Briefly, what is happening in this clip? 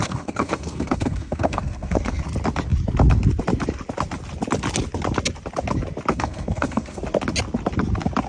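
Hooves of Criollo horses clip-clopping along a trail, a dense run of hoofbeats from more than one horse.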